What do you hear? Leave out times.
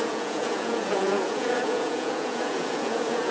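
Many honeybees buzzing in a steady, dense drone.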